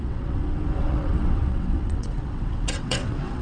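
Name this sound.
scissors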